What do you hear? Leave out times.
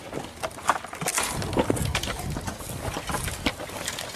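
Irregular knocks, bumps and rustling of a hand-held camera being carried while walking, with footsteps.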